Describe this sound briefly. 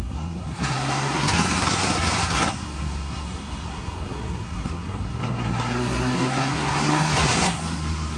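Turbocharged V8 engine of an E36 BMW drift car heard from inside its stripped cabin while driving.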